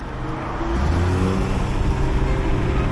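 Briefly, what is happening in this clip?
Electric scooter pulling away and riding along a sidewalk.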